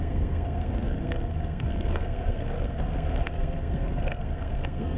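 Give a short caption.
Motorcycle engine running steadily while under way, with wind and road noise on an onboard camera.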